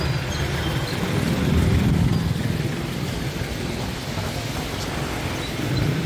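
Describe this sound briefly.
Motorcycle running on the move through town traffic, heard from the pillion seat.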